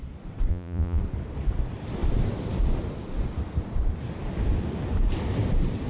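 Sea waves washing in, swelling up twice, with wind buffeting and rumbling on the microphone.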